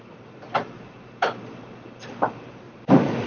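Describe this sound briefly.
A few light taps of pieces of soft dough and fingertips set down on a stainless-steel worktable.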